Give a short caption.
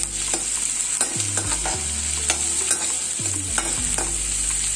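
Sliced onions and chillies frying in hot ghee and butter in a metal kadai, a steady sizzle, while a slotted metal spatula stirs them, scraping and clicking against the pan. The onions are being sautéed until they turn brown.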